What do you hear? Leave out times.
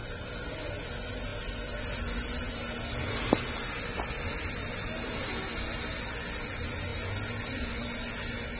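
High-pitched, steady insect buzz from the surrounding vegetation.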